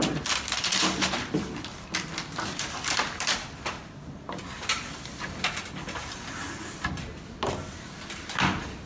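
Hand squeegee scraping and tapping over a sheet of smart film as it is pressed onto a glass door, with the film sheet crackling. Irregular clicks and short scrapes, with sharper knocks at the very start and near the end.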